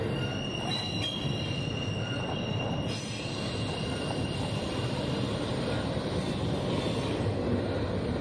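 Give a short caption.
Norfolk Southern double-stack container train rolling past, with a steady rumble of wheels on rail.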